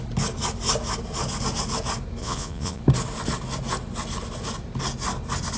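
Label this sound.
pencil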